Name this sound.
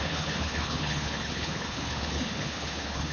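diesel train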